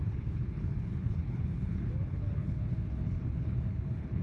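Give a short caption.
Boeing 777-200ER cabin noise heard from a window seat on approach with the flaps extended: a loud, steady rumble of engines and airflow.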